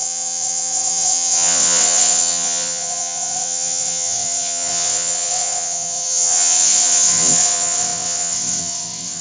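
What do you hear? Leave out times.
Blade 450X electric RC helicopter flying mild 3D manoeuvres: the high whine of its brushless motor over the steady hum of its spinning rotor.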